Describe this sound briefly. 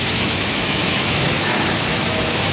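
Dust extraction plant machinery running: a loud, steady, even rushing noise with faint high whines, unchanging throughout.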